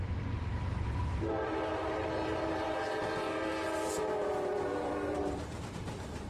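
Norfolk Southern freight train led by GE diesel locomotives passing at speed, engines running and wheels rumbling on the rails. About one and a half seconds in, the lead GE D9-40CW's multi-chime air horn sounds for about four seconds, its lower notes dropping in pitch near the end as the locomotive goes by.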